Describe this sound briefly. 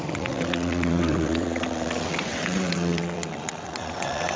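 Hill-climb race cars taking a hairpin one after another, their engines revving hard, climbing in pitch and dropping back at each gear change as they brake and accelerate out.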